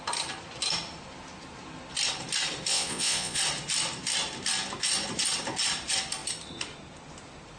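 Hand ratchet clicking as a brake caliper bracket bolt is backed out: a run of sharp clicks, about four a second, lasting some four seconds from about one and a half seconds in, with a few scattered metal clicks before and after.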